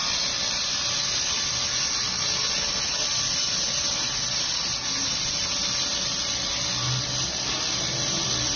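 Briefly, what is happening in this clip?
Pulsed rust-removal laser ablating rust from a steel plate, giving a steady, loud, high-pitched hissing buzz.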